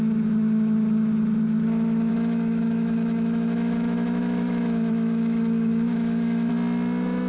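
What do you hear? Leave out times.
Sportbike inline-four engine running at steady held revs on track, its pitch dipping and rising slightly a few times.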